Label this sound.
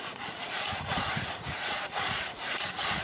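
pot scrubbing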